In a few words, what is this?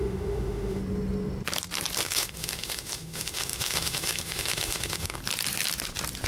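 sachet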